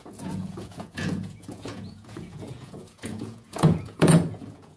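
Pigeons cooing: repeated low coos. Two loud sharp knocks come close together about four seconds in.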